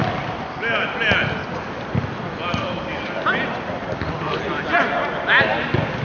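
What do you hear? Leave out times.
Players shouting to one another across a small-sided football pitch, with a few dull thuds of the ball being kicked.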